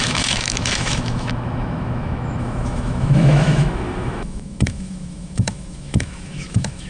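Footsteps on a hard floor: about five sharp steps, roughly one every two-thirds of a second, starting a little past halfway through. Before them, a rustling, whispery noise.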